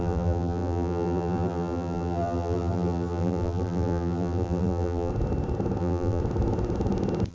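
A steady low whir with a faint hum, like a small motor running, cutting off suddenly near the end.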